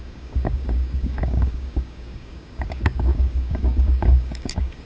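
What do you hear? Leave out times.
Movement and handling noise on a player-worn camera: a low rumble with irregular clicks and knocks from the rifle and gear as the player moves.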